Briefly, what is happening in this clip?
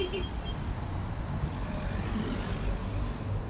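Road traffic on a busy city avenue: a steady wash of passing cars and other vehicles.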